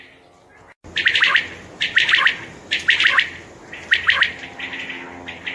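Common quail calling: repeated phrases of a few sharp, liquid notes in quick succession, the phrases coming about once a second after a brief break about half a second in.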